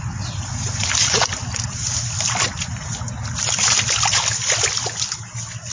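Farmed frogs hopping out of shallow rice-paddy water onto mud and grass, giving a series of small splashes and rustles over a steady low rumble.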